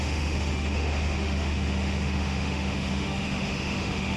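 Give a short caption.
Road traffic on a city street: a steady low engine hum under a wash of traffic noise.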